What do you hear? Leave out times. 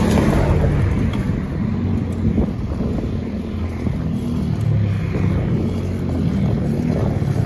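Wind rushing over the microphone of a camera on a moving bicycle, with a steady low rumble.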